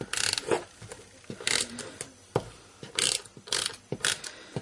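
Cardstock and paper being handled on a craft table: a series of short, irregular rasping scrapes and rustles.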